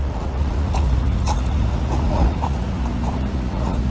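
Footsteps on a sandy, leaf-strewn path, as faint irregular crunches over a low rumble on the microphone.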